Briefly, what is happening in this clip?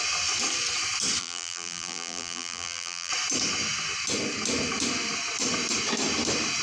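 Aloo bhujia strands deep-frying in hot ghee in a pan: a steady sizzling hiss, with scattered sharp ticks and light taps as a wire skimmer lifts the strands out.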